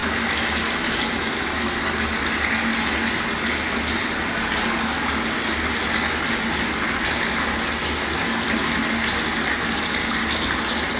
Sound effects > Objects / House appliances
WATRPlmb-Distant Bathtub Turn On, Run, Turn Off Nicholas Judy TDC
A bathtub turning on, running and turning off in distance.
turn-on, turn-off, ambience, bathtub, distance